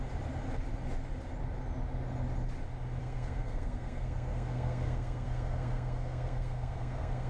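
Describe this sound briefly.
Inside the cab of a 2006 IC CE200 school bus cruising on the highway: its VT365 V8 turbo-diesel runs steadily under load, over road and tyre noise, with a few light cabin rattles.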